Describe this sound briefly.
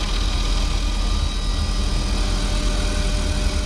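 Doors-off helicopter in flight: a steady drone of engine and rotor with wind rushing past the open side, the wind noise swelling a few times.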